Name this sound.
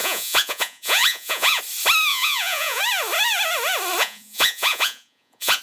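cut-off tool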